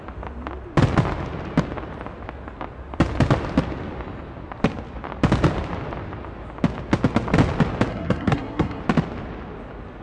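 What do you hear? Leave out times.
Aerial fireworks display: shells bursting overhead as many sharp bangs in quick clusters, each trailing off in an echo.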